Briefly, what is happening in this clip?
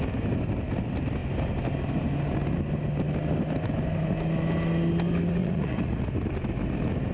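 Aston Martin DBR2 recreation's engine pulling along the road in an open cockpit, heavy with wind and road rush.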